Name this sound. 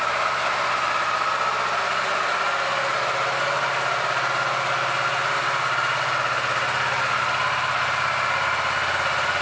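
motorcycle engine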